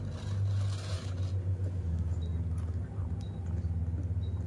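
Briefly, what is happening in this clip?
Baby macaque suckling milk from a plastic bottle: soft, quick sucking and small wet clicks over a steady low hum.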